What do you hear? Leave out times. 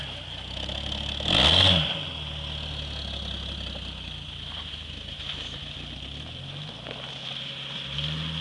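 Jeep Cherokee XJ engine revving in repeated surges as it climbs a steep dirt mound, the pitch rising and falling.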